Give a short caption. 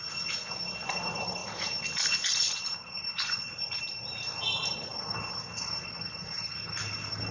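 Steady insect drone made of two high, unchanging tones.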